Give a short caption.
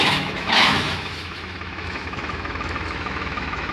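Tractor diesel engine running steadily with a knocking rumble while its rear-mounted scoop bucket is worked.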